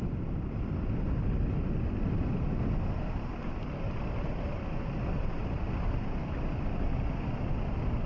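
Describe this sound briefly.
Steady low rumble of a vehicle travelling on a road: engine, tyre and wind noise blended, with wind buffeting the microphone.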